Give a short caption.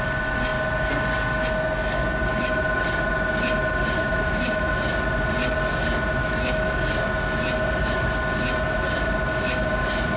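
UV flatbed printer printing on a cylinder held in its rotary attachment: a steady motor whine and hum.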